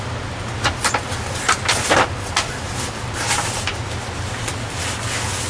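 Steady rushing of the Ganga river in the background, with a quick cluster of sharp clicks and knocks about one to two and a half seconds in.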